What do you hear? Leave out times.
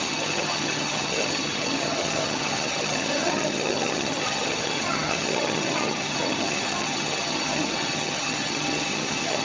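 Steady jet-engine whine and rush, the played-back engine sound of the model airport's airliners, with a murmur of visitors' voices underneath.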